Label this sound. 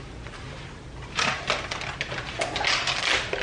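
plastic pouch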